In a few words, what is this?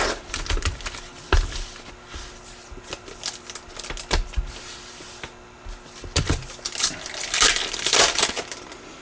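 plastic wrapping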